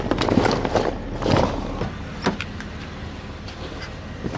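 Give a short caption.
Irregular knocks, clunks and rustling of dive gear bags and tanks being loaded into a car's open trunk, with a few sharper thumps, over a faint steady low hum.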